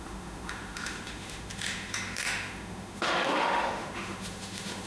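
Light clicks and paper crinkling as a folded draw slip is taken from its small ball and unfolded by hand, with one louder sudden sound about three and a half seconds in.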